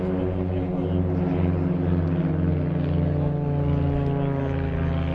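Piston engines and propellers of small aerobatic biplanes (Pitts Special, Christen Eagle II, Ultimate 10-300) droning overhead, several engine notes at slightly different pitches. Near the end one note drops in pitch as a plane passes.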